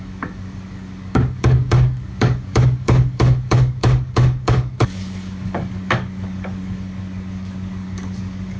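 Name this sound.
hammer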